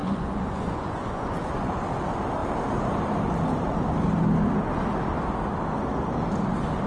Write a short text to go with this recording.
Recorded underneath the Gardiner Expressway bridge over the Humber River, right next to a bike lane underpass. The space underneath resonates with the traffic passing overhead, large groups of cyclists are passing by, and a few small boats towards the lake, Recorded on a zoom H2N.